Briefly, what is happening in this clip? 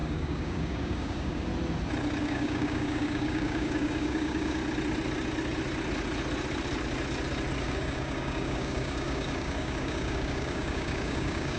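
Scania R620's 16-litre V8 diesel engine idling steadily.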